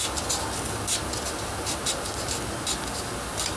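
A narrow strip of card being curled and rolled between the fingers: faint rustling with many small scattered crackles and ticks as it flexes.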